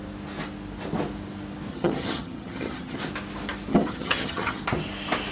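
Light handling noises: scattered small clicks and taps, with rustling from a sheet of paper being picked up in the second half, over a faint steady hum.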